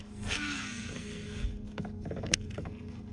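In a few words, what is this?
trolling motor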